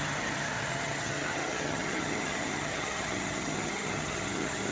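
Briggs & Stratton 5¾ hp four-stroke single-cylinder lawn mower engine, converted to drive an outboard's lower unit, running steadily. Its note shifts slightly about two seconds in.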